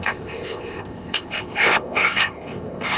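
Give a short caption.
Steel socket extensions and a breaker bar clinking and knocking as they are handled and fitted together against the car's underside.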